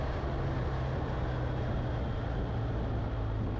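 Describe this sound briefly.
Motorcycle engine running under way, heard from the rider's own bike, over a steady rush of wind and road noise. The engine pitch rises and falls a few times with throttle and gear changes.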